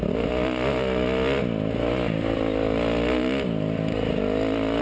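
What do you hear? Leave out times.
Honda CRF four-stroke dirt bike engine, heard close up, being ridden with the throttle opened and closed so the engine note keeps rising and falling.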